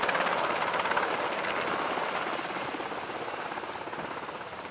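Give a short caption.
Navy H-60 Seahawk helicopter's rotor and turbine engines, loud and close.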